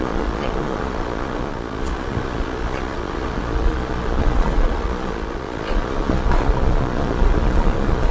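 Steady road and engine rumble inside a moving car's cabin, swelling a little about halfway through and again near the end.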